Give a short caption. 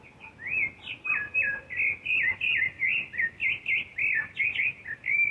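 A thrush (zorzal) singing.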